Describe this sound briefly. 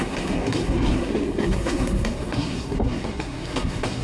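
Passenger train carriage running, heard from an open window: a steady rumble with the clatter of wheels over the rails.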